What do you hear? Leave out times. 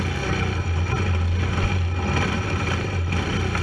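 Racing ATV engine running steadily under load during a cross-country hare scramble.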